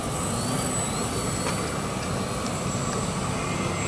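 Small electric indoor RC airplane flying, its motor and propeller giving a steady hum over the even rush of the gym's ventilation fans.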